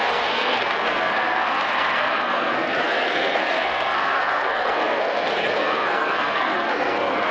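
Harrier jump jet's Rolls-Royce Pegasus turbofan flying past in a climbing display pass: a steady, loud jet roar whose tone slowly sweeps up and down.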